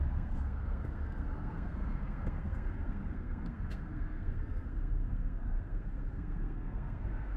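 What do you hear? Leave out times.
Street traffic: cars driving past on a wet road, the hiss of their tyres swelling and fading over a steady low rumble.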